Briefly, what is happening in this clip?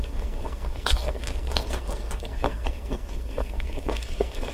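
Close-miked chewing and crunching of hot-pot food, with many small sharp clicks and crackles, over a steady low hum.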